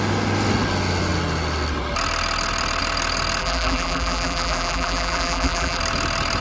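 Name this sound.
diesel engine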